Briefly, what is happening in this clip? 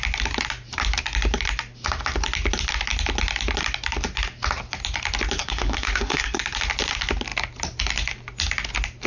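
Mechanical keyboard with Akko Starfish linear switches being typed on fast and steadily.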